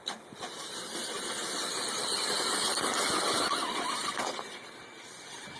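Electric motor and gears of a radio-controlled scale crawler truck running as it climbs over a tree root, with a few sharp clicks. The sound swells to its loudest about two and a half seconds in, then eases off.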